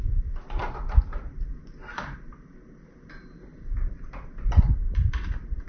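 Handling noise on an unpowered telescope equatorial mount: a scattered run of short knocks, clicks and low thumps as hands work at the mount head, quieter around the middle.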